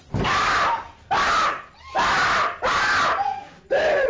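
Loud human yelling: four long, wordless shouted cries, about one a second.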